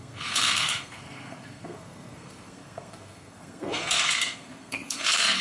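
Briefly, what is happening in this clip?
A man drinking from a plastic shaker bottle.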